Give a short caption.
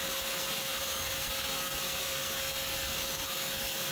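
Vacuum running steadily with a constant whine, its hose nozzle held at the entrance hole of an underground yellow jacket nest to suck up returning foragers.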